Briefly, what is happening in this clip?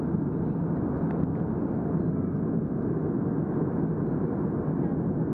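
Jet airliner cabin noise in cruise flight: a steady, unchanging rush of engine and airflow noise, heaviest in the low range, with a few faint clicks.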